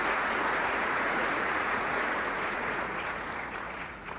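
Audience applauding, a dense even clapping that dies away over the last second and a half, with a few last single claps.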